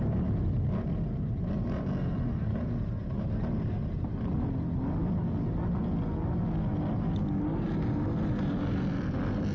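Motorcycle engines running loud and steady, a deep low rumble with a wavering pitch.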